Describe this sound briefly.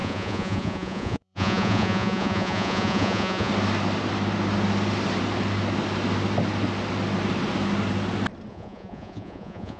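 Motorboat running under way: a steady engine drone under loud wind and water rush.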